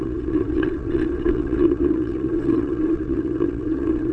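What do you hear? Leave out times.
Steady rushing of wind and rolling road noise picked up by a camera riding on a moving bicycle, with a few sharp clicks and rattles from bumps in the path.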